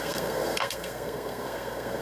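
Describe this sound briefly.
A few light taps and clicks as paper and a plastic ruler are handled on a table.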